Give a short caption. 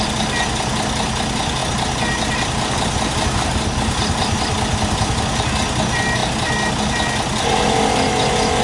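Heavy diesel truck engine running steadily.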